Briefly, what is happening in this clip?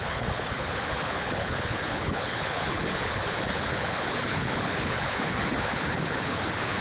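Rough storm sea at high tide surging and breaking against a sea wall and bridge piers: a steady rush of surf.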